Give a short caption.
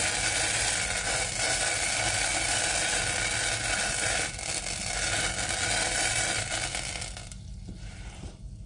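Butter, onion and brandy sauce base sizzling hard in a saucepan on an induction hob just after being flambéed, a steady frying hiss.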